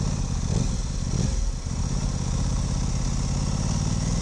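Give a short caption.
Aprilia Tuono 660's parallel-twin engine under way, rising steadily in pitch as the bike accelerates.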